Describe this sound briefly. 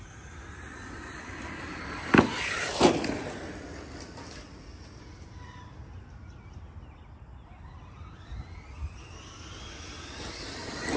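Arrma Mojave 4S RC truck's electric motor whining as the truck drives around, its pitch rising and falling with throttle and passing.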